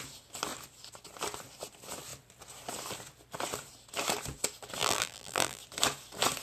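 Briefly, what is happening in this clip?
Paper banknotes rustling and flicking as a stack of dollar bills is counted by hand: a quick, irregular run of crisp crinkles.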